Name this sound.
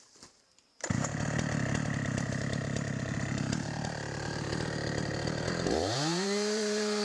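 chainsaw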